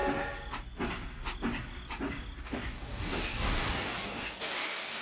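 Steam train sounds: a train whistle for about a second, then about five chuffs roughly every half second, then a loud rushing noise that swells about three and a half seconds in and fades away.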